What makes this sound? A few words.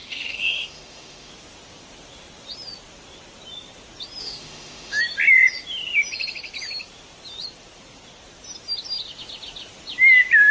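songbird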